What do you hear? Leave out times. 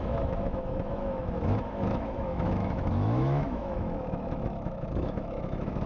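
Motor scooter engine running as the scooter rides along.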